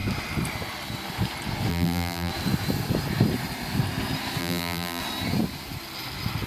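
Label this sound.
drone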